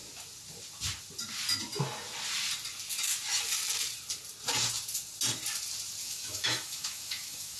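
A spatula scraping and knocking against a frying pan and plate while a pancake is turned and lifted out. About half a dozen sharp clinks, with scraping between them in the first half.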